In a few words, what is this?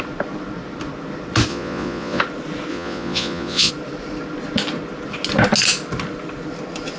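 electric screwdriver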